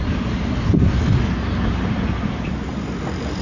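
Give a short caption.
Diesel engines of a Caterpillar tracked excavator loading a tipper truck, running steadily under load.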